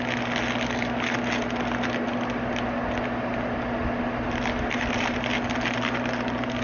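Packaging crinkling and crackling as it is handled, in irregular clusters of small crackles, over a steady low hum.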